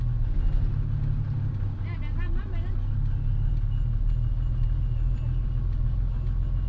Amphoe Phunphin, Chang Wat Surat Thani, Thailand - Bus in Surathani - dick und rot und uralt
A bus from the train station to the center of Surathani. The vehicle is amazing, around 50 years old, very slow, a beautiful sound, picking up people wherever someone shows up.
5 August 2017